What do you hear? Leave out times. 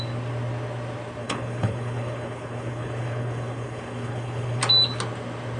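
Electric fireplace heater's control panel beeping as its buttons are pressed to switch it off: five short, high beeps spaced irregularly, with a few faint clicks. A steady low hum runs underneath.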